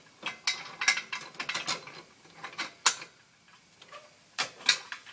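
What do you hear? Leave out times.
Steel quick-attach hitch being fitted to a compact tractor's three-point hitch: metal clicks and clanks as the parts are handled and knocked into place, in three short spells.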